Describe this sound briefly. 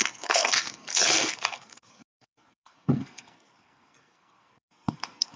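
Trading-card pack wrappers being handled and torn open: repeated bursts of crinkling and crackling, with a couple of soft thumps on the table in between.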